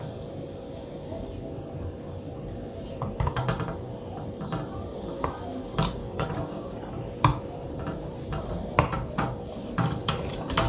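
Hard plastic ceiling fan parts clicking and knocking as they are handled and fitted together by hand. The sharp clicks come scattered, with a cluster about three and a half seconds in and several more near the end, over a steady hum.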